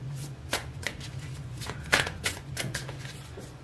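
A deck of tarot cards being shuffled by hand: a string of irregular short card slaps and flicks, a few a second, thinning out near the end.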